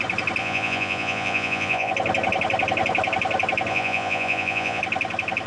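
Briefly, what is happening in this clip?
1999 Toyota 4Runner's 3.4-litre V6 idling in gear with the parking brake set, with a fast, even ticking. Under this load the knock from its cracked flex plate almost goes away.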